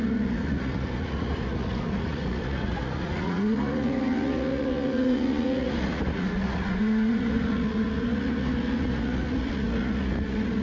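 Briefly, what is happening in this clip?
Polaris Indy snowmobile's two-stroke engine running under way, its pitch rising and falling with the throttle.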